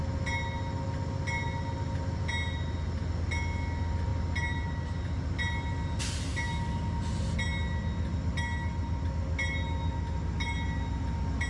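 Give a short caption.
Amtrak passenger train behind a GE P42DC diesel locomotive passing close by, with a low rumble of engine and wheels.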